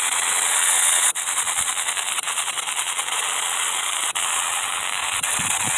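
Radio static from a ghost-hunting spirit box sweeping through stations: a steady hiss that turns rapidly chopped for about three seconds, starting and ending with a click.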